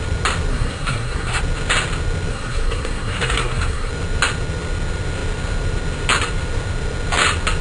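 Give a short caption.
Balisong (butterfly knife) being flipped.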